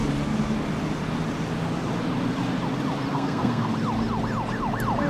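A low steady drone, joined about halfway through by a fast yelping siren-like tone: quick rising pitch sweeps about three a second, growing louder toward the end.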